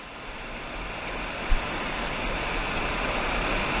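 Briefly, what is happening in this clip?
Fast mountain river rushing over rocks in rapids.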